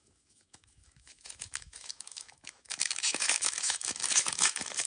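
Magic: The Gathering collector booster pack's foil wrapper being crinkled in the hands and torn open. Scattered small crackles at first, then dense, loud crackling and tearing from about three seconds in.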